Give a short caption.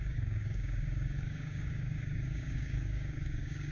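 Engine of a three-wheeled ATC running steadily as it is ridden.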